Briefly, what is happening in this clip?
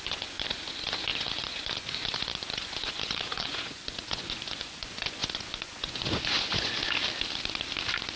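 Wood and brush fire crackling, with dense, irregular sharp pops and snaps.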